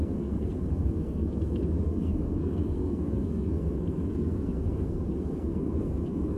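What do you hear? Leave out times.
Many short, high call notes from small migrating passerines (finches, wagtails and pipits) passing overhead, over a steady low rumble of distant sea surf.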